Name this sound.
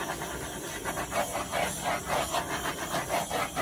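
squeeze bottle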